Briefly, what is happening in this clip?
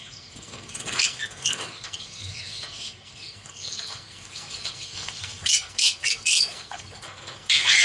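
Two rose-ringed (Indian ringneck) parakeets squabbling: runs of short, sharp, high-pitched calls and chatter that come and go, with quieter gaps between them. The owner calls it their angry mood.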